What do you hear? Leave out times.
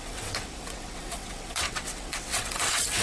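Plastic top case of an HP g7 laptop being pulled off its base.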